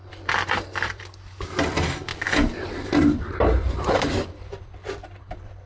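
Hand tools being handled, with sharp clicks and rattling as a socket is fitted onto the positive-terminal nut of a Piaggio Ape 50's starter motor. The clatter is busiest for the first four seconds or so, then dies down to a few single clicks.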